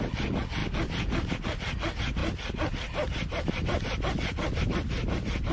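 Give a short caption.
Folding pruning saw cutting through a branch by hand.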